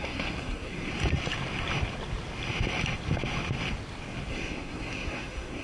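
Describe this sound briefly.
Water splashing and dripping off a double-bladed kayak paddle with each stroke.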